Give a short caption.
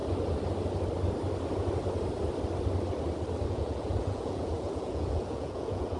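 Steady ocean surf washing on the shore, with a low wind rumble on the microphone.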